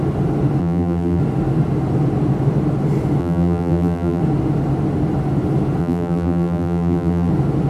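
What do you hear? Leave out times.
Steady cabin drone of a commercial passenger airliner in flight, heard from inside the cabin, with a low hum running under it at an even level throughout.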